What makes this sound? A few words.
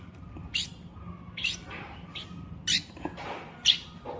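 bulbul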